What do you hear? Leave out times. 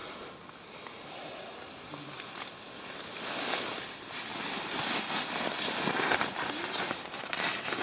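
Rustling and crinkling of camping gear being handled inside a tent: a thin foil insulating sheet and the nylon shell of a sleeping bag, with scattered small clicks.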